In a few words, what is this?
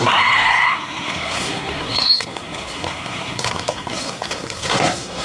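ambulance siren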